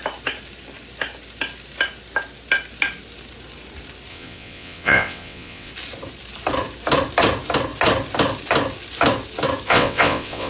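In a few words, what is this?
spatula stirring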